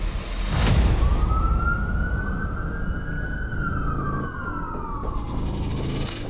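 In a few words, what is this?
siren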